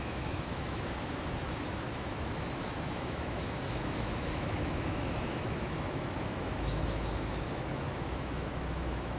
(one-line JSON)
{"title": "New Life Correction Center, Lüdao Township - Abandoned Prison", "date": "2014-10-31 07:18:00", "description": "Waves, In the Square, Birds singing, Abandoned Prison\nZoom H2n MS +XY", "latitude": "22.67", "longitude": "121.50", "altitude": "11", "timezone": "Asia/Taipei"}